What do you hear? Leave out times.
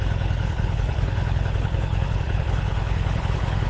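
Harley-Davidson Sportster SuperLow 883's air-cooled V-twin running steadily through its stock exhaust.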